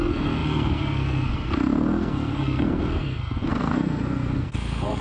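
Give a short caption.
Yamaha YZ250F dirt bike's four-stroke single-cylinder engine running under way, its revs rising and falling repeatedly as it is ridden.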